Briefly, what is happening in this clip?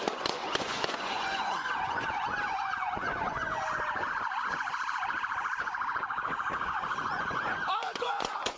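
Several police car sirens sound together, overlapping wails and a fast yelp.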